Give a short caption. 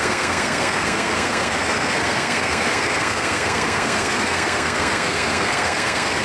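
Steady rush of flowing water from a rocky mountain stream.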